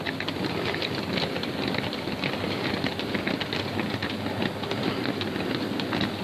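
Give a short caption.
Model railway wagons rolling along the track: a steady low rumble with a dense, irregular clatter of small wheel clicks on the rails.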